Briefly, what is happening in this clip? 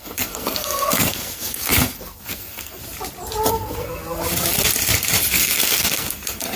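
Chickens clucking and squawking while loose wood shavings are tossed and rustle across the coop floor.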